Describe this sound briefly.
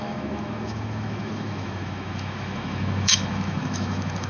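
Metal sump-pump parts clinking and knocking as they are worked apart by hand.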